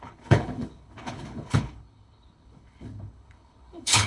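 Metal feed chest being handled: a few short knocks and rustles as hands rummage inside it, then about four seconds in a loud clang with a ringing tail as its metal lid is dropped shut.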